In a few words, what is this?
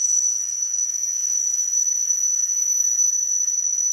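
steam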